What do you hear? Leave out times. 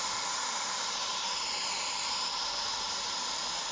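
Steady hiss of steam escaping from the Mount Lyell No. 3 Abt rack steam locomotive.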